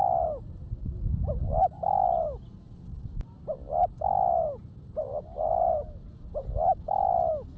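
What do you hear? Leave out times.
Spotted dove cooing.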